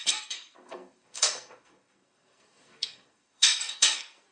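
Iron pipe clamps clanking and knocking as they are handled and laid down on a concrete floor: a run of sharp, irregular knocks, the loudest two near the end.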